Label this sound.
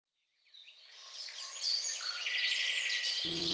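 birds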